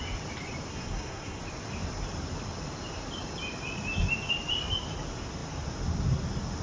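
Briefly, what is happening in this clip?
Outdoor nature ambience.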